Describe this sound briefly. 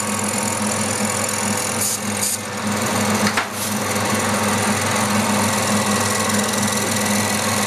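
Milling machine spindle running steadily while a counterbore is fed down into an aluminium pulley, cutting a 20 mm deep counterbore.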